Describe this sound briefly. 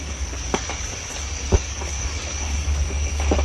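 Night insects chirring steadily in a high, even tone, with scattered light ticks and taps.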